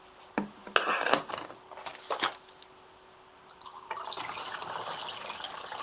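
A few sharp knocks and clicks of plastic bottles and a plastic funnel being handled. Then, about three and a half seconds in, a steady stream of liquid algae culture is poured through the funnel into a plastic bottle.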